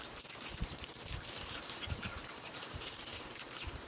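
Plastic wrapper of a small cherry lollipop crinkling and crackling in short spells as it is picked at and peeled off by hand.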